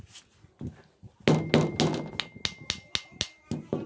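Small metal motorcycle carburetor knocking and tapping against a concrete floor as it is handled and turned over: about a dozen quick, sharp knocks over two seconds, starting about one and a half seconds in.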